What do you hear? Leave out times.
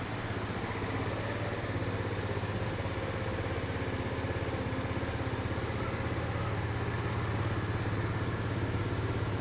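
Ducati 1299 Panigale S's Superquadro L-twin engine idling steadily.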